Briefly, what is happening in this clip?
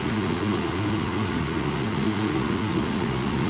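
Steady hum of a running ventilation fan, a constant low drone that does not change.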